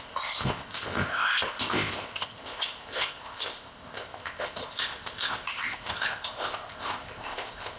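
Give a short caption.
Close-up eating sounds: chewing, lip smacks and wet mouth noises, with irregular small clicks throughout.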